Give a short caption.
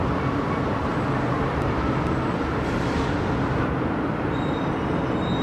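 City street traffic.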